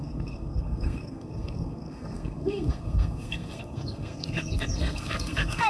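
A corgi's excited whines: a run of short, high squeaks falling in pitch over the last two seconds, ending in a louder falling yelp.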